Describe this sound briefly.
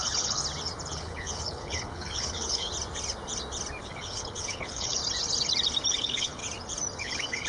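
Outdoor birds chirping and trilling in short, high calls.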